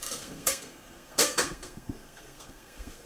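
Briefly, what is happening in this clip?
Metal pots, pans and utensils clattering.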